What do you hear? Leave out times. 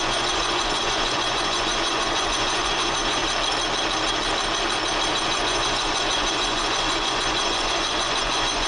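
Metal lathe running while a carbide-insert boring bar takes a light finishing cut inside a bore in an aluminium part. The machine noise is steady throughout, with several constant high whines over it.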